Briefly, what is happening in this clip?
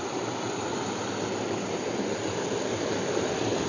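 Water rushing over rock ledges and through small rapids, a steady rush.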